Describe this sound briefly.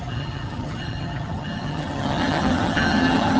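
NJ Transit ALP-46 electric locomotive pulling a multilevel coach set through the station.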